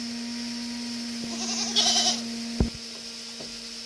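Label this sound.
goat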